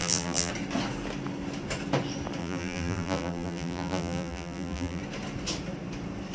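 Steady low background hum with a few light clicks and taps scattered through it, from handling a plastic bottle of liquid soap as it pours a thin stream into a glass bowl.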